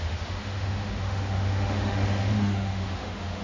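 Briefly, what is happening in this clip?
Street traffic on a wet road.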